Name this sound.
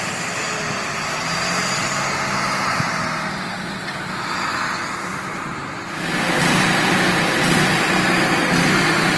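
construction machinery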